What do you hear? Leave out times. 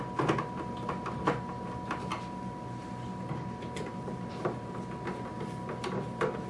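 Hand screwdriver turning screws into the plastic control unit of a Brinsea incubator, making irregular small clicks and taps.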